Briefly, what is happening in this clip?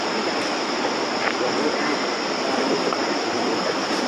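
Steady high-pitched drone of insects such as crickets or cicadas over a constant hiss of forest background, with a few brief sharp sounds scattered through it.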